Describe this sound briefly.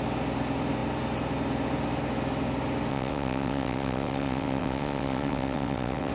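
Candy front-loading washing machine in a high-speed spin, set to 1600 rpm: a steady hum and whine from the motor and spinning drum.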